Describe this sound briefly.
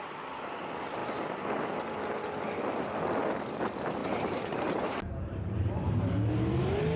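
Drag racing car engines running hard on the strip, their pitch rising in stretches as they accelerate.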